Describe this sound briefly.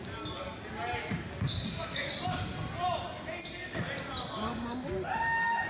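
Live basketball play in an echoing gym: the ball bouncing on the hardwood floor, shoes squeaking, and voices of players and spectators calling out.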